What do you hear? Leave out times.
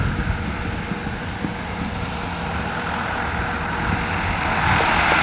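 Single-engine agricultural airplane flying low on its landing approach.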